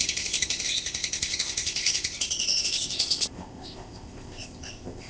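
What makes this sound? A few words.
bird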